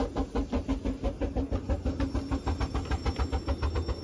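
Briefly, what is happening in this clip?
Narrow-gauge steam locomotive working past close by, its exhaust chuffing in an even beat that grows louder and quicker.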